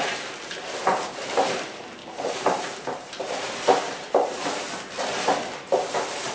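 Paint roller on an extension pole being rolled up and down a wall through wet paint: a sticky, rasping rolling noise with a short accent at each turn of the stroke, about twice a second.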